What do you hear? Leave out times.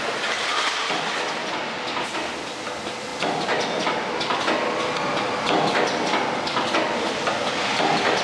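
Automatic clothes peg assembly machine running: its vibratory bowl feeders and assembly mechanism make a steady, dense clatter of many fast small clicks.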